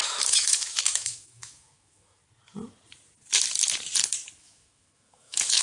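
Clear plastic packets crinkling as they are handled and shuffled, in three bursts: one at the start, one around three and a half seconds in and one at the end.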